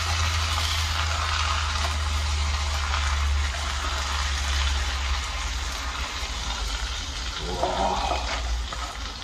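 Omelette sizzling faintly in a hot frying pan as it is worked out of the pan with a spatula, over a low steady hum.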